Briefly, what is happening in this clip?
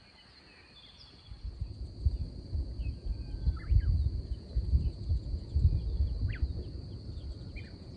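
Outdoor wind and faint birdsong.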